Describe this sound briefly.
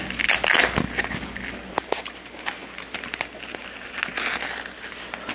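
Clear plastic packaging crinkling and rustling as it is handled and opened.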